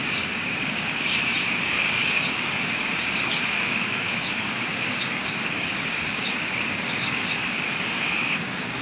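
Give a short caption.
Steady hiss of rain, with short, high bird chirps scattered through it in a few loose runs.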